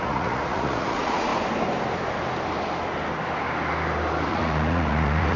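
Road traffic noise: a motor vehicle's engine drone over a steady wash of traffic sound, growing louder over the last couple of seconds.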